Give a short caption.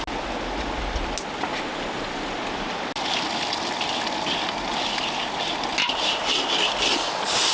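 Steady rushing of a flowing river.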